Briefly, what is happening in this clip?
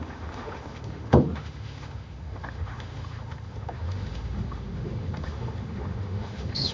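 Kayak paddling.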